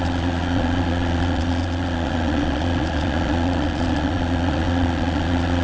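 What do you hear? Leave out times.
Single-engine Cessna's piston engine and propeller running at a steady, unchanging drone in flight, heard from inside the cockpit.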